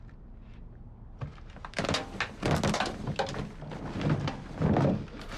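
A quick run of knocks and thuds, bunched from about two seconds in, with a brief voice near the end.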